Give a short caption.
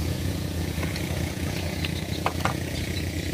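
Outdoor ambience.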